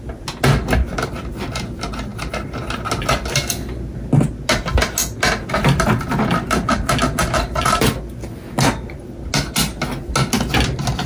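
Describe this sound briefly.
Small screws being backed out of a metal 2.5-inch drive bracket with a screwdriver, with scattered light clicks and metallic clinks and the handling of a plastic drive caddy.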